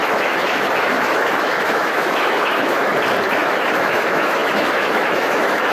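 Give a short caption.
Audience applauding.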